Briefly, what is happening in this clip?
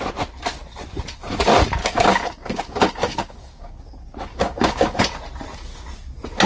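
Handling noise from a Stihl MS 661 chainsaw's plastic top cover being unlatched and lifted off to bare the air filter: several clusters of knocks, clicks and plastic rattling, with short quiet gaps between them.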